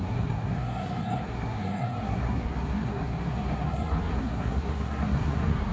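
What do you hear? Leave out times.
VR Class Dr13 diesel locomotive running loudly as it passes close by.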